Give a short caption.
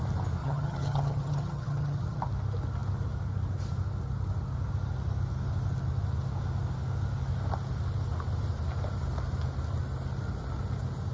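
1994 Chevrolet 3500 pickup's engine running steadily at low revs while the truck idles and drives slowly.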